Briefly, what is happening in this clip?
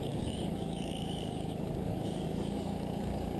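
Go-kart engine running hard, heard from on board the kart, its pitch rising and falling as it speeds up on the straights and backs off for the corners.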